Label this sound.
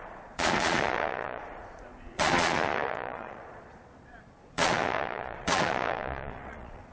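rifle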